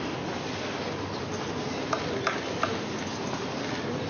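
Whiteboard eraser rubbed across a whiteboard, giving three short squeaks about two seconds in, over a steady background rumble.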